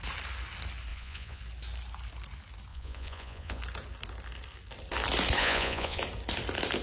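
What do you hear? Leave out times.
Slime being squeezed, poked and kneaded by hand.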